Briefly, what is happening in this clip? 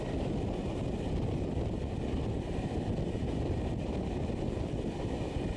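Steady running noise of a passenger train rolling along the track at speed, heard from an open carriage window.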